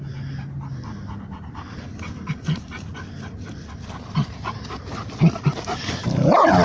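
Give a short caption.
A Rottweiler puppy panting and scraping at the dirt with its front paws as it digs.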